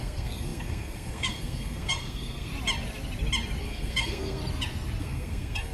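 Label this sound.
bird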